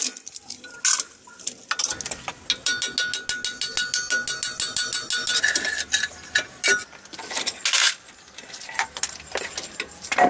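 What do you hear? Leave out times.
Hand tools and bare metal motorcycle parts clinking and clicking during disassembly.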